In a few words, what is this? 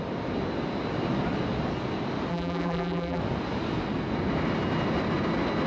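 wind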